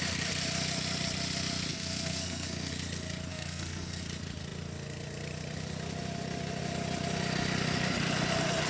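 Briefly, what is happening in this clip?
Monster Moto MM-K80 go-kart's small four-stroke single-cylinder engine running steadily as the kart drives.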